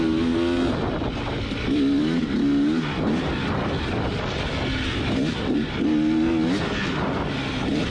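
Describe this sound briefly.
Dirt bike engine revving up and down constantly as the throttle is worked over rough off-road terrain, with occasional sharp knocks.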